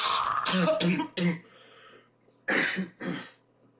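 A young man laughing hard: a breathy stretch, then three quick bursts of laughter about a second in, and two more short bursts near three seconds.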